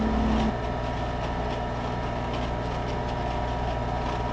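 Extreme Q desktop vaporizer's fan running steadily as it blows up a vapor bag: a constant hum with several fixed tones, easing slightly under a second in.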